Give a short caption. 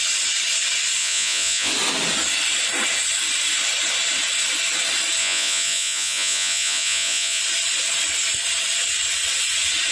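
Gas torch flame hissing steadily as it melts a tubular lead-acid battery's plate lugs into their lead connecting strap.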